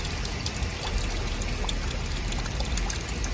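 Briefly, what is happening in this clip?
Water from a statue fountain falling into a shallow stone-edged pool, a steady trickling splash.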